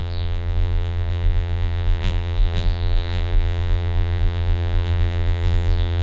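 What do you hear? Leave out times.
A diesel train running on the line, its low engine rumble growing steadily louder as it nears.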